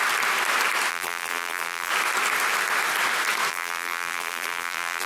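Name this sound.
applause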